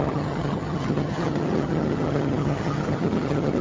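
Steady wind and road noise from a motorcycle riding at speed, with wind rushing over the handlebar-mounted camera's microphone and the bike's engine blended in underneath.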